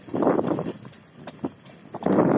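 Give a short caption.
Rolling noise of riding over a rough dirt track.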